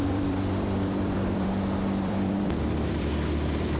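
Outboard motor of a small aluminium boat running steadily under way, a constant hum whose tone shifts abruptly about two and a half seconds in.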